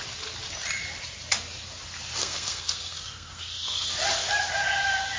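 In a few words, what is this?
rooster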